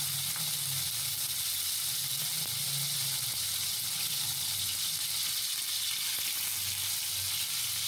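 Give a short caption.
Hot oil sizzling steadily in a frying pan.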